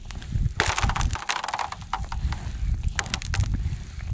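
Rubber boots stepping on thin, clear lake ice: irregular crunches and sharp cracks underfoot over a low, uneven rumble.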